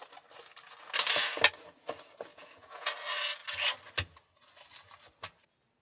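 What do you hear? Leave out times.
Zipper of a soft carrying case being pulled open.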